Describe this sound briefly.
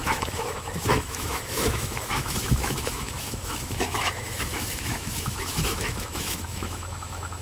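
Dogs playing rough on grass: panting and scuffling, with scattered short sharp sounds throughout.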